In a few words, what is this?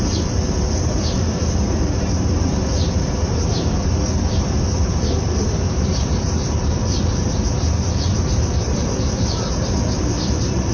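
insect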